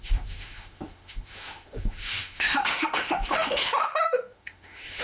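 A girl drinking a shot of lemon juice, then coughing and sputtering from the sour juice in a run of ragged bursts from about one and a half seconds in.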